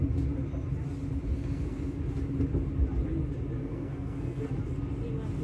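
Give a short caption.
Steady low rumble of a regional passenger train running, heard from inside the carriage, with a few faint clicks from the wheels over rail joints.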